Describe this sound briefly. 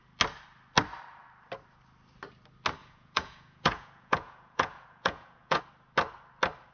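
A hammer driving inch-and-a-half hot-dip galvanized nails into wooden floor joists.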